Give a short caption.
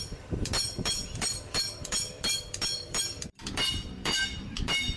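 Sledgehammer blows on a steel leaf from a Tata truck's leaf spring, laid on an anvil block and hammered to restore its arch.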